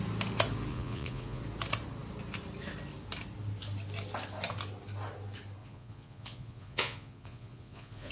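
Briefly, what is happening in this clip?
Scattered clicks and clinks of fingers and fried banana fritters against a stainless steel plate, over a steady low hum.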